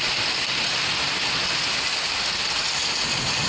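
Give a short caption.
Heavy rain pouring onto a flooded street, a steady, even hiss.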